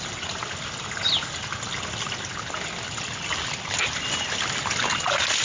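Water starting to run from a garden hose about four and a half seconds in and spraying onto the ground, after a single sharp click about a second earlier.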